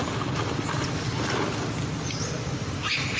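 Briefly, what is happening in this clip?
Small birds chirping.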